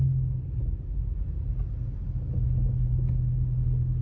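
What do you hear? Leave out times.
Car driving slowly on a snow-covered road, heard from inside the cabin.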